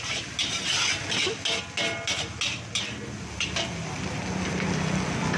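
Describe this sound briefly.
Metal ladle striking and scraping a large iron wok as fried rice is tossed.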